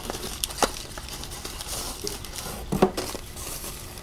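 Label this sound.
wrapping paper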